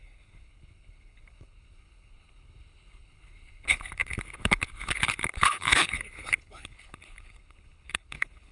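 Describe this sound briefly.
A snowboard sliding and scraping over packed snow, with wind rushing on an action camera's microphone. The scraping comes in louder, rough spells.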